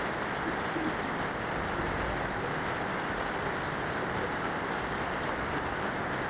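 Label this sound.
audience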